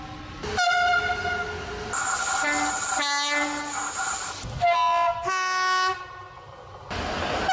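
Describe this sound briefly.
A quick succession of locomotive horn blasts from many different trains, cut one after another.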